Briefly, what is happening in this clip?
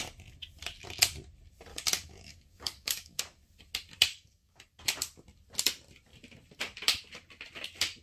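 Sharp little plastic ticks, one after another at an irregular pace, as the snap-in locks of an LED TV backlight's reflector sheet are pressed into place by fingertip; each tick is the sign of a lock seating properly.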